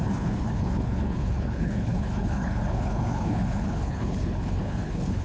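Steady low rumble of distant road traffic, swelling slightly a little past halfway.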